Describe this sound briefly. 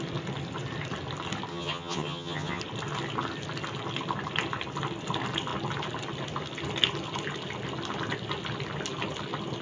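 Thick tamarind gravy with white pumpkin boiling in a steel kadai: steady bubbling with many small pops.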